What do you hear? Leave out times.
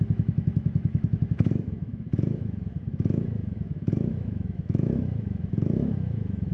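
Honda Vario 110 carburettor scooter's single-cylinder four-stroke engine through an aftermarket Pavta exhaust with a deep, full note: idling steadily.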